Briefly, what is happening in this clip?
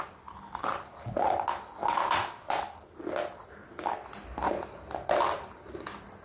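Red slate pencils being bitten and chewed: many crisp crunches in quick, irregular succession as pieces snap off and are ground between the teeth.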